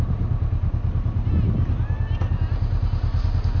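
Motorcycle engine running steadily while riding, a fast low pulsing heard from on the bike.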